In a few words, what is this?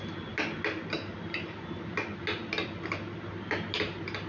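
spoon and bowl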